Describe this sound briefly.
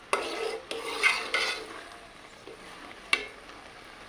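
A metal spatula stirs and scrapes a thick taro-leaf curry in a pot.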